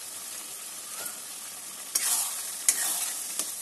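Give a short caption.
Spicy gravy sizzling in a metal kadai on a gas burner.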